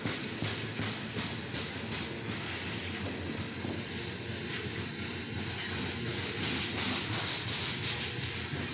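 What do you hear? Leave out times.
Freight train of open-top hopper cars rolling past close by: a continuous rumble of steel wheels on rail with repeated clicks.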